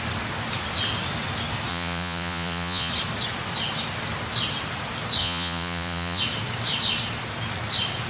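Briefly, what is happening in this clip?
Steady rain falling, with a small bird chirping repeatedly in short high notes, in flurries, and a low steady hum underneath.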